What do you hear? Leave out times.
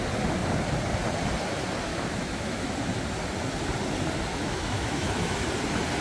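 Gulf surf breaking and washing up a sand beach, a steady rush of waves rising and falling.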